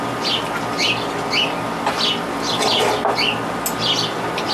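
Small birds chirping outdoors, short high downward-sliding chirps about two a second, with one sharp click about three seconds in.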